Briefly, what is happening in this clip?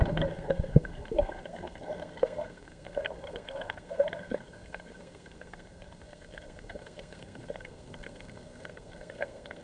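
Muffled underwater sound heard through an action camera's waterproof housing, with faint clicks throughout.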